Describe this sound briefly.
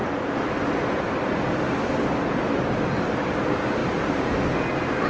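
Steady rushing wind noise on the microphone on a ship's open deck at sea, an even roar with no breaks.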